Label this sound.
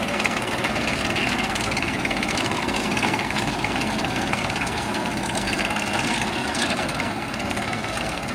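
tractor engine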